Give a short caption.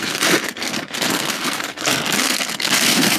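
Clear plastic packaging crinkling and rustling as it is handled while a small tripod is unwrapped.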